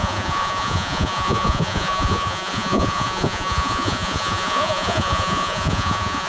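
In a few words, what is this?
reversing alarm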